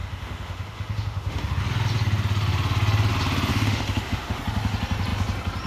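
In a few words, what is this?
engine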